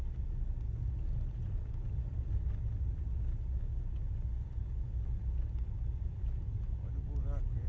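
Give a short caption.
A car driving along an unpaved dirt road: a steady low rumble of engine and tyres on the dirt surface.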